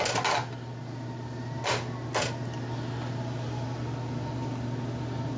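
Knife tapping and scraping against a plastic vegetable chopper's cutting grid for about a second, then two sharp clicks a half second apart. A steady low hum runs underneath.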